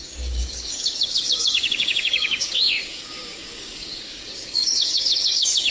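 Songbird singing a rapid trill of repeated notes that falls in pitch, twice: once about a second in and again near the end, over a steady outdoor background hiss.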